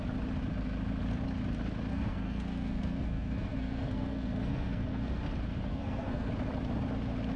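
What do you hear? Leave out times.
An engine running steadily under way: an even, unbroken drone with most of its weight low down.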